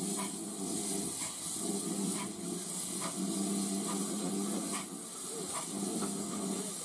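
Steam locomotive pulling its train away at low speed: slow, regular exhaust chuffs over the rumble of the coaches rolling past.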